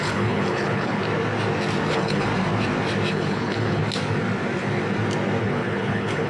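Light clicks and taps of hands handling a laptop and a USB-C power meter and cable, the sharpest about three and a half seconds in, over a steady background hum.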